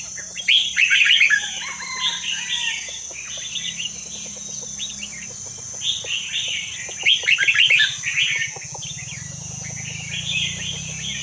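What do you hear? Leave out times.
Red-whiskered bulbul singing: quick chattering phrases.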